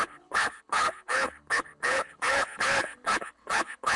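Duck quacking in a fast, even series of short nasal quacks, about two or three a second.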